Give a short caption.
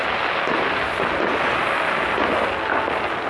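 Fireworks display: a dense, steady run of many small rapid bangs over a continuous hiss.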